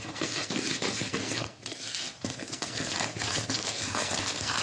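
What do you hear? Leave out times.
Wooden spoon stirring thick cake batter in a bowl: a busy run of scraping strokes against the bowl.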